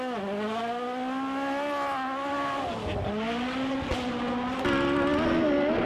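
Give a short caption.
Fiat 131 rally car's engine under hard throttle.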